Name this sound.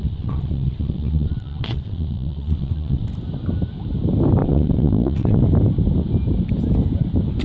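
wind noise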